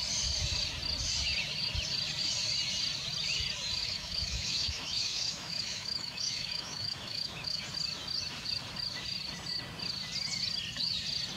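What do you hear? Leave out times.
Field insects, cricket-like, chirping in a steady, evenly pulsed high trill.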